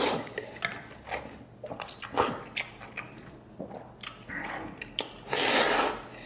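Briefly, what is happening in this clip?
A person eating beef noodles: steady wet chewing with many small clicks and smacks, broken by about five loud slurps of noodles and broth.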